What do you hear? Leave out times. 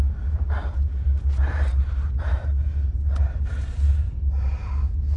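A man breathing hard after a struggle.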